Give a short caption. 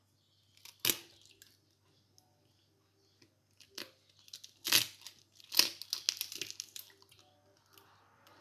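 An egg tapped against a mixing bowl and its shell cracked open.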